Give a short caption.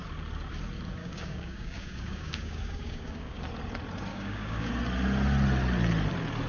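Street traffic.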